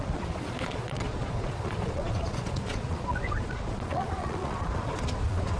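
Knife and fork clicking against a plate while cutting food: a few sharp clinks, the loudest pair just under a second and about a second in, with a few more later. Faint bird calls in the background.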